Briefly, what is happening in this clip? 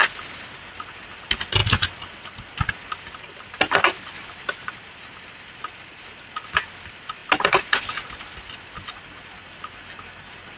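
Computer keyboard keystrokes and mouse clicks.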